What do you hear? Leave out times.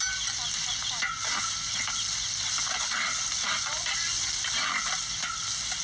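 Sliced shallots and chilli frying in oil in a large wok, sizzling steadily, while a metal spatula scrapes and stirs against the pan.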